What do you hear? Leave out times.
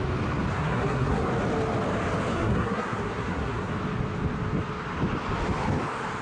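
Motorway traffic passing at speed.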